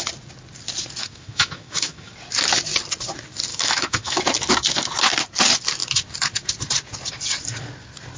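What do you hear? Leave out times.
Plastic cling film crinkling and crackling in irregular bursts as it is pulled, stretched and pressed over a glass baking dish, with short pauses between handlings.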